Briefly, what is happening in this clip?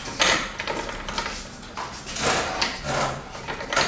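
A roof crossbar's foot and lock being worked by hand with its key: a string of short clicks, knocks and scrapes of plastic and metal.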